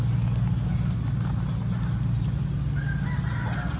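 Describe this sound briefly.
A steady low mechanical hum, like a motor running, throughout.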